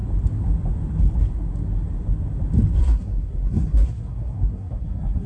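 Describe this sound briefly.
Steady low rumble of a car driving along, heard from inside the cabin.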